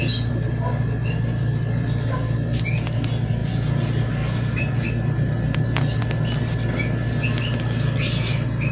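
Lovebirds giving short, squeaky chirps in quick runs while feeding, over a steady low hum.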